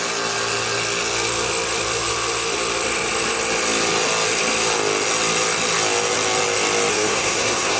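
Jig Saw Jr. toy scroll saw running and cutting through a thin strip of wood with a steady mechanical buzz. It grows a little louder about four seconds in, where the pitch wavers as the wood is pressed down and pushed through the blade.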